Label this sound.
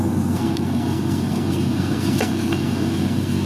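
knife chopping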